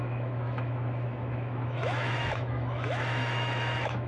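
Ingco 12V cordless drill's motor spinning freely, run twice: a short burst about two seconds in, then a longer one of about a second. Each time it whines up in pitch as the trigger is squeezed, holds steady, and drops off sharply on release.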